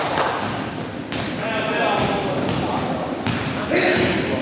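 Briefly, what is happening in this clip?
Basketball game play on a hardwood gym floor: the ball bouncing, shoes squeaking and players' voices echoing in a large hall.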